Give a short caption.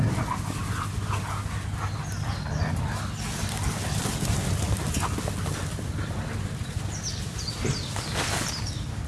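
Dogs at play, chasing one another.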